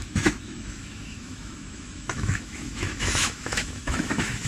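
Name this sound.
smoke firework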